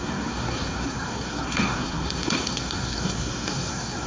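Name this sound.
water pouring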